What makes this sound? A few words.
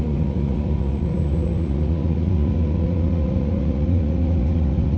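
vehicle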